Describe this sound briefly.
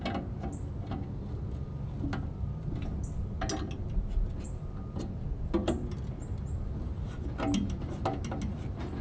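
Stainless steel grill parts and hand tools clicking, tapping and clinking as the lid is fitted onto the grill box and its hinge nuts and bolts are tightened with a wrench.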